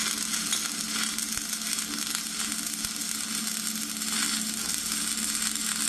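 Stick (MMA) welding arc from a 2.0 mm electrode at about 70 A on thin-walled square steel tube: a steady crackling sizzle, with a faint low hum underneath.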